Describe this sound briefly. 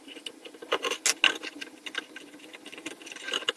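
Light handling noises: scattered clicks, taps and rustles as hands open a packet of two-part epoxy putty and press the putty onto the metal body and frame of an old oil lamp.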